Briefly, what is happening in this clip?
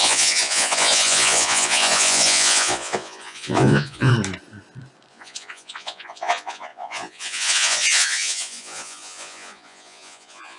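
Stiff clear plastic crinkling and rustling as trading cards are handled and put into plastic sleeves and a rigid top loader. Short scattered rustles come first.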